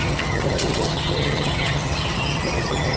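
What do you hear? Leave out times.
Small songbirds singing, with repeated high trills and chirps, over a steady low rumble of outdoor background noise.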